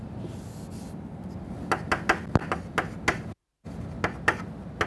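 Chalk writing on a blackboard: a faint scratchy stroke about half a second in, then from about two seconds in a run of sharp taps and clicks as the chalk strikes the board. The sound drops out completely for a moment just past halfway.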